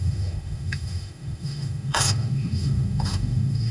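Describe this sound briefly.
A metal spoon clinking and scraping against a stainless-steel plate as chopped green garlic is mixed with spices and mustard oil, with a few sharp clinks.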